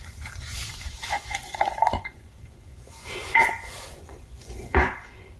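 Glass jar being opened and handled: a faint scraping as its screw-top lid is twisted off, then two sharp clicks about three and a half and five seconds in, the first the loudest.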